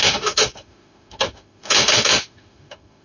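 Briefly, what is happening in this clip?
Electric typewriter being typed on.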